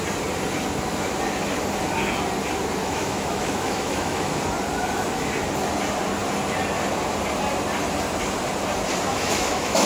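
Industrial garment washing and dyeing machine running, its large stainless-steel drum and electric motor making a steady, even mechanical rumble.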